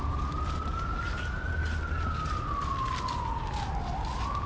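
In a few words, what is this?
siren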